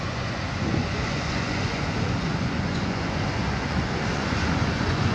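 Steady rumble of road traffic and wind on the microphone, mixed with the distant engine noise of an Airbus A330 jetliner descending on approach.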